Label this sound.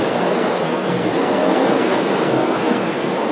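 rowing machine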